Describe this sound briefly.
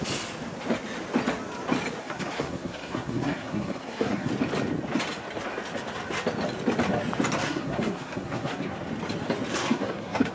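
Train of old wooden passenger carriages rolling past behind a steam tank locomotive, the wheels clattering over rail joints and points in irregular clicks and knocks.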